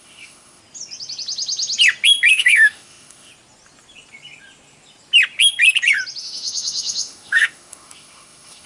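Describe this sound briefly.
Red-whiskered bulbul singing.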